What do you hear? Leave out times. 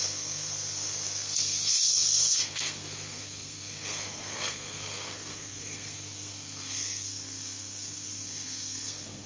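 Airbrush spraying paint: a steady hiss of compressed air through the nozzle that swells and fades with each pass.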